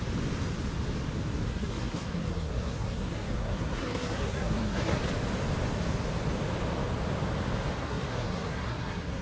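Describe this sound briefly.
Surf breaking on a sandy beach, a steady rushing noise, with wind buffeting the microphone.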